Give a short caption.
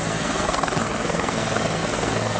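Helicopter landing close by, its rotor and turbine engine running: a steady, fast rotor beat over a low drone.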